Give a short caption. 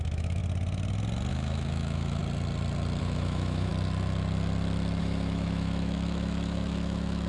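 Outboard motor on a small boat pulling away.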